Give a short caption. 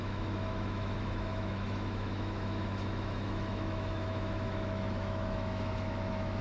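Old Ford farm tractor's diesel engine running steadily under way, heard from inside the cab.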